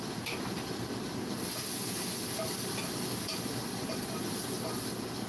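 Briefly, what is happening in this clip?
Vegetables sizzling in a hot wok as a wooden spatula stirs and scrapes them, with scattered clicks of the spatula against the pan.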